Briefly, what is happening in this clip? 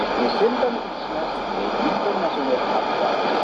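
Weak shortwave AM broadcast of Voice of Indonesia's Spanish service received on a Sony ICF-2001D tuned to 9525.9 kHz, heard through the receiver's speaker: steady static hiss with faint speech coming through the noise.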